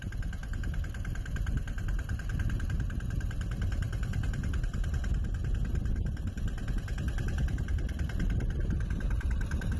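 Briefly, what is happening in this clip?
Mahindra Yuvraj 215 tractor's single-cylinder diesel engine running steadily.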